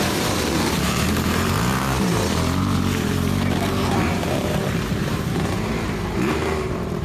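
Motocross dirt bike engines revving, their pitch rising and falling as the bikes are ridden through deep mud, with people talking among the crowd.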